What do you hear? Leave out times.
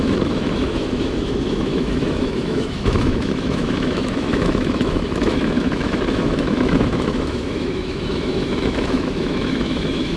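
Mountain bike riding over a rough track: steady rumble and rattle of tyres and bike.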